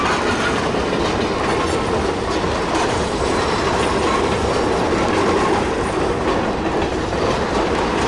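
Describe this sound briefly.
Steam train of the Bonhomie and Hattiesburg Southern Railway rolling steadily past, its cars clicking over the rail joints. Played back from a vinyl record.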